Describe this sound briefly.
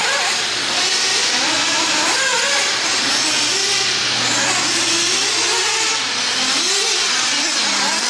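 Several radio-controlled off-road buggies racing on a dirt track, their motors whining up and down in pitch as they accelerate and brake. A steady low hum runs beneath.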